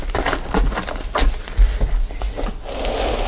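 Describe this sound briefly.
Plastic shrink-wrap crinkling and tearing as sealed trading-card boxes are unwrapped and handled, in irregular bursts with short knocks between them.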